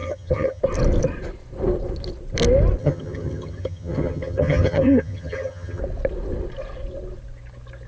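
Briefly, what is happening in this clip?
Muffled underwater sound of a swimming pool picked up by a waterproof camera held below the surface: gurgling, sloshing water with knocks and thumps against the camera.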